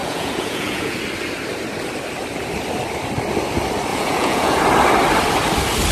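Waves breaking and washing up a sandy beach in rough seas stirred up by an approaching typhoon: a steady rushing wash that swells about four seconds in, with a loud rush near the end.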